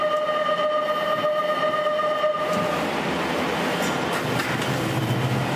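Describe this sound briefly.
Bizan Ropeway gondola and station machinery running with a loud, steady rattling rush that starts abruptly.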